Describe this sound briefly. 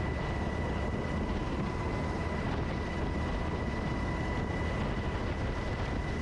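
Turbine aircraft engines running: a steady, unbroken roar with a constant high whine on top.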